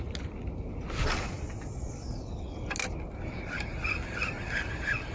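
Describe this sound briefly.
A fishing line whooshing out on a cast, a sharp click.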